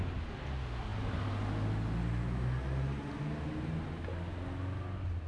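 A motor vehicle's engine running close by, a loud low hum whose pitch shifts slightly and eases off a little near the end, over a steady hiss.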